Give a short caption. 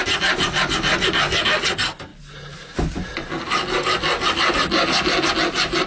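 Hand file scraping back and forth on metal, taking off a burr, in three spells broken by short pauses.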